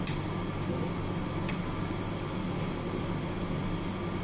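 Steady machine hum, like a fan or ventilation unit running, with two faint clicks near the start.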